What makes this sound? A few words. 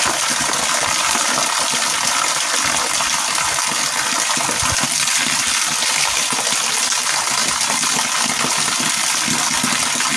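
hose water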